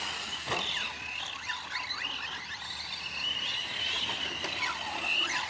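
Large-scale RC off-road trucks racing on dirt, their motors and drivetrains whining high and gliding up and down in pitch as they speed up and slow down.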